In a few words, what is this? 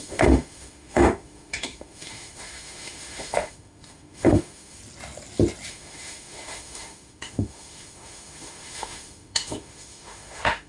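chopsticks on bowl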